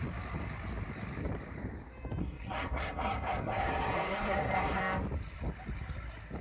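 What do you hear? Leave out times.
Passing lorry's diesel engine running.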